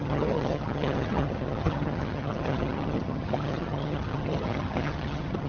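Moving current of a concrete whitewater channel rushing around a kayak, with scattered paddle splashes and wind buffeting the microphone.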